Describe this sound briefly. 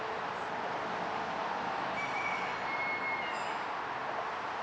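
Steady rushing background noise with no clear source.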